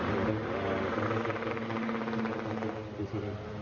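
Street traffic: a motor vehicle's engine running as it passes, with voices mixed in.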